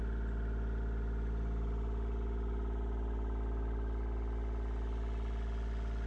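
A sailboat's inboard diesel engine running at a steady, even speed, heard up close in its engine compartment; it is running really good.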